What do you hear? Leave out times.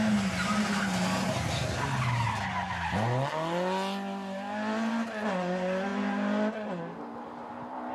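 Ford Escort Mk II rally car's engine revving hard, its pitch repeatedly climbing through the gears and dropping sharply on lifts off the throttle and downshifts, with tyre noise. The sound changes abruptly a few times as separate passes of the car are cut together.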